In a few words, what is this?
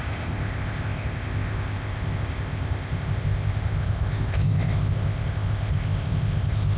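golf cart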